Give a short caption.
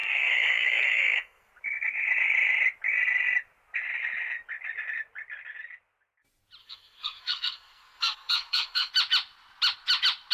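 Barn owl screeching.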